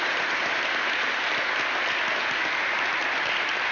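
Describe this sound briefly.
An audience applauding in a steady, sustained round of clapping.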